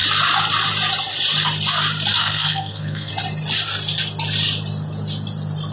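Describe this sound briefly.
Sliced mushrooms sizzling and bubbling in their juices in a stainless-steel frying pan, over a steady low hum.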